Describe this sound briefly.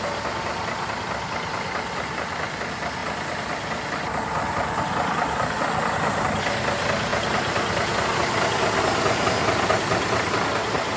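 Scania 470 hooklift truck's diesel engine idling steadily, with a clattering, knocking beat.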